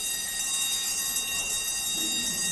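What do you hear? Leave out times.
Chamber division bells ringing steadily without a break, the signal that a division vote has been called. Faint murmur and movement sit underneath.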